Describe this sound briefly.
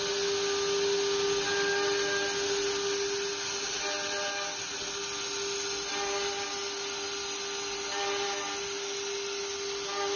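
CNC router's HQD air-cooled spindle running at high speed while engraving a sheet, a steady whine with several higher tones over a strong hiss of cutting and dust extraction.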